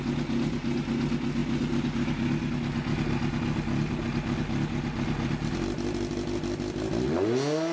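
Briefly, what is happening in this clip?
1985 Yamaha FJ1100's inline-four engine idling.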